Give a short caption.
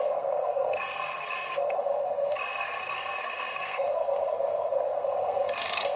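Electric gear motors of a Huina RC excavator whining as the boom and arm move, the whine stopping and starting in short gaps, with gritty scrapes and clicks from the gears and bucket.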